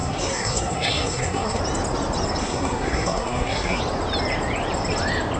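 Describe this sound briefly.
Steady background noise with birds chirping over it again and again, in short quick rising calls, often in runs of three or four.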